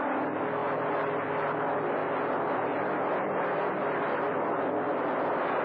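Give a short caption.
CB radio receiver tuned to channel 28 during skip, giving out a steady rush of static with a few faint steady tones beneath it.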